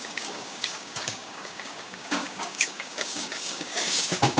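Soft, irregular clicks and rustles of eating by hand: fingers picking at crumbled egg on a banana leaf, with chewing. A louder cluster of clicks comes about four seconds in.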